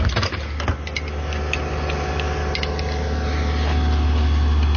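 The engine of the digging machine excavating the septic tank hole runs steadily, growing louder toward the end. A few light clicks and taps come in the first three seconds.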